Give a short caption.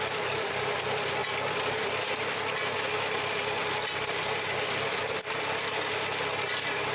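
Small four-wheel tractor's engine running steadily while its tractor-drawn potato harvester digs. The harvester's shaking rod chain makes a dense, crackling clatter of many small knocks as soil and potatoes tumble through it.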